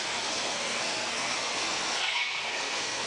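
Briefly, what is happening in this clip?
A loud, steady rushing noise with no bird calls or voices in it.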